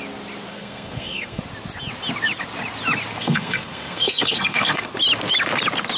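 A coop of white meat chickens clucking with short, falling calls, which grow busier and louder about two-thirds of the way in as one bird is grabbed. Knocks and scuffling from the handling come with them.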